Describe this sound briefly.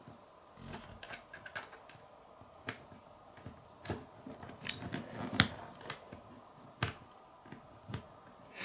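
K'nex plastic rods and connectors being snapped together and handled by hand: irregular sharp plastic clicks, with a few softer rustling scrapes.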